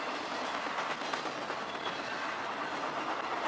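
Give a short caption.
CSX double-stack intermodal freight train rolling past, its well cars making a steady rumbling rattle with a stream of clicks from the wheels crossing rail joints.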